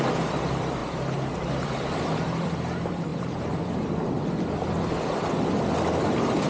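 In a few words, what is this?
ocean waves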